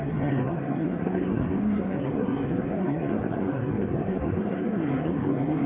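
Film soundtrack drone: a steady, low industrial rumble with a deep hum beneath it, unbroken throughout.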